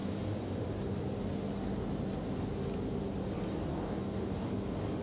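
Steady mechanical drone with a low, even hum, unchanging throughout.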